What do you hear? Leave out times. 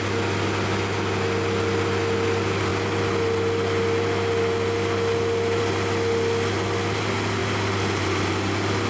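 Caterpillar 345B L Series II excavator's diesel engine running steadily under working load while digging silt from a pond, with a faint high whine that rises and falls.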